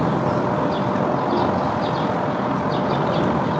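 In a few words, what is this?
ambience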